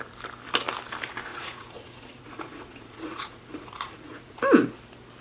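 Two people biting into s'mores and chewing, the graham crackers crunching in crisp little snaps, mostly a half to one and a half seconds in. About four and a half seconds in comes one short falling hum from one of them.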